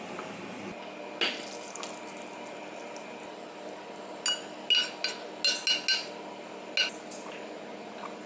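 Soup poured from a saucepan into a ceramic bowl of udon, with a quick run of sharp, ringing clinks of cookware against the bowl. A steady hum runs underneath.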